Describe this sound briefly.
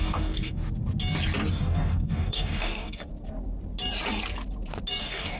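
A metal spatula stirring and scraping thick mutton curry with potatoes in a metal kadai, with scattered clinks against the pan over a steady low hum, as the curry is sautéed on a high gas flame.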